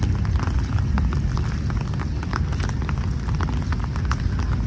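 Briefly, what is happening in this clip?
Steady rain, with many small drop ticks over a low rumble.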